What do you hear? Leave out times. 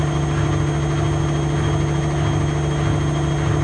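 Vestel CMI 9710 front-loading washing machine spinning its drum in the spin cycle.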